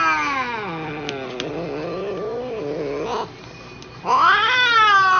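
Long-haired mixed-breed cat yowling while held for a nail trim: a long drawn-out yowl sliding down in pitch, then a second loud yowl about four seconds in that rises and falls. Two faint clicks come between the calls.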